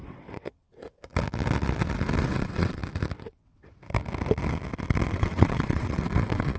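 Ear pick scratching and poking into a foam block close to the microphone, a dense scratchy rustle in three bouts with short pauses between them: a faint short one at the start, then two longer ones.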